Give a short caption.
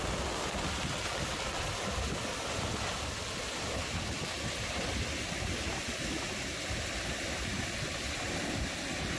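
Storm runoff pouring over a small concrete weir into a drainage channel and rushing along it in a steady torrent.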